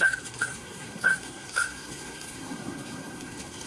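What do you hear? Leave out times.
Belgian Malinois puppy whining and yipping in short high cries.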